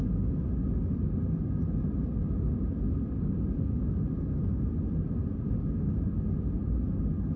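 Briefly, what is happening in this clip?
Airbus A320's IAE V2500 turbofan engines at takeoff power.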